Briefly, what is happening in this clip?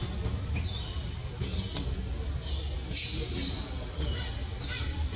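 High-pitched animal calls.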